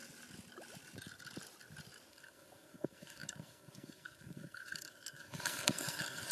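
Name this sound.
fish splashing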